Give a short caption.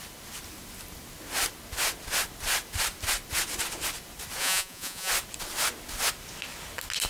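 Two wide paintbrushes sweeping over the bare skin of a neck and scalp.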